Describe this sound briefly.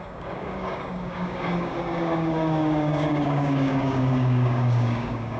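Pilatus PC-9/A turboprop trainers flying past with a propeller drone.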